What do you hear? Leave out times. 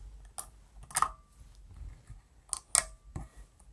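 Screwdriver and lamp socket parts being handled as the socket's terminal screws are loosened: sparse faint clicks and scrapes, with a few sharper clicks.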